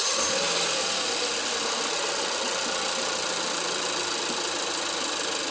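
Hyundai Santa Fe's 2.0-litre turbocharged four-cylinder engine idling, heard close up from the engine bay: a steady, even running noise, a little louder in the first second.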